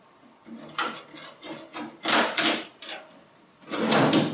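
Metal thumb screws on the back of a steel PC tower case being loosened by hand, giving short scraping clicks and rattles. There is a light click about a second in, two louder scrapes in quick succession, and a longer scrape near the end.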